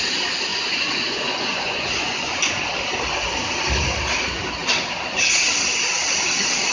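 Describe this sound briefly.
Foundry mold conveying line running with a high, steady hiss.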